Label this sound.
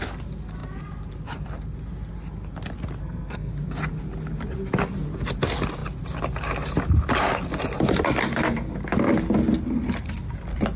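plastic wrapping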